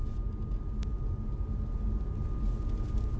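Steady low road and engine rumble inside a moving car, picked up by a phone microphone, with a faint steady tone above it and a single tick about half a second in.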